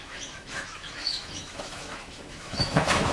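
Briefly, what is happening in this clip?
Dogs moving about and sniffing, with short low vocal sounds coming in irregular bursts.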